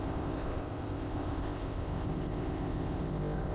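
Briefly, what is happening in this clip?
Suzuki GSX150 Bandit's single-cylinder engine running steadily while riding, over wind and road rumble.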